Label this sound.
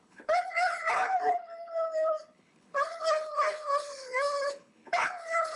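dog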